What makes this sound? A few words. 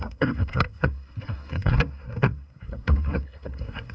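boat hull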